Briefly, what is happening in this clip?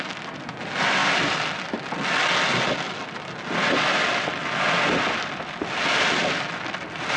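Fireworks going off in a rapid series.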